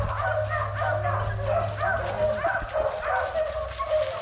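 Beagles yipping and barking over one another, short rising-and-falling calls coming several times a second.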